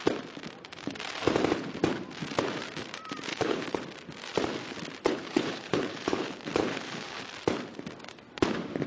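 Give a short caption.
Fireworks going off.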